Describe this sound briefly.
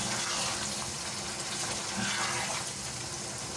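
Chicken curry bubbling in a wok as mashed turnip is stirred into it with a wooden spatula.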